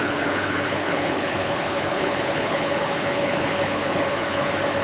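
AMC 1500H crankshaft grinder running steadily while its workhead turns a 305 Chevrolet crankshaft over for a runout check on a dial gauge. The machine gives a steady hum whose note shifts higher about a second in.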